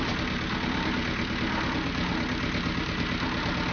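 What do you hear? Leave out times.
Diesel engine of a Hardy compact tractor running steadily while its front loader digs into a ditch.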